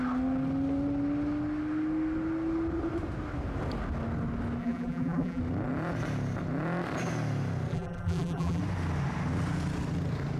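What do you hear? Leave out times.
Modified cars accelerating away one after another, engines revving up and dropping back as they change gear.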